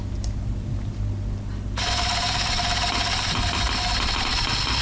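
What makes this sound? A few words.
intraoral scanner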